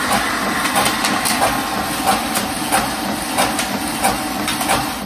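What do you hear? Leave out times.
Epson EcoTank ET-3850 inkjet all-in-one making a colour copy from its document feeder.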